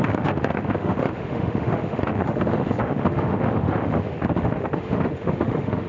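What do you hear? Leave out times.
Wind rushing and buffeting the microphone at the open side of a moving passenger train, over the steady rumble of the coaches' wheels running on the track, with frequent short knocks.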